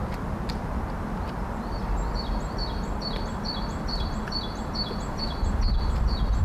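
A small songbird repeating a short high chirp about three times a second, starting about two seconds in, over a low rumble that swells in the last second. There is a brief louder sound near the end.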